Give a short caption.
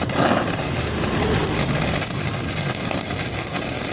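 Shielded metal arc (stick) welding with an LB low-hydrogen electrode on steel plate.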